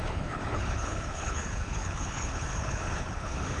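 Riding noise from a Honda CG 160 Titan motorcycle moving slowly: wind rushing over the body-mounted camera's microphone, mixed with the bike's single-cylinder engine running steadily.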